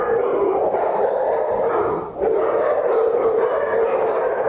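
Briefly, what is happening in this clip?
Many dogs in shelter kennels barking at once, a loud continuous din of overlapping barks with no let-up.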